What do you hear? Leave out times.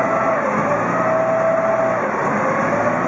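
A river ferry's engine running steadily.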